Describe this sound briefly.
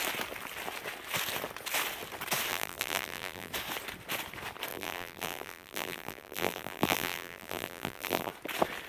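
Footsteps of people walking through dry fallen leaves, the leaf litter crunching and rustling with each step at a steady walking pace.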